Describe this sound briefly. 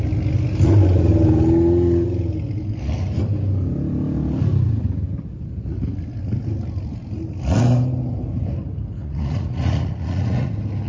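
Car engines idling with a low, steady rumble, with a few brief revs.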